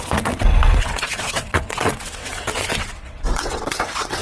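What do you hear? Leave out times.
Plastic toys cracking and crunching under a car tyre, a dense run of sharp snaps and cracks.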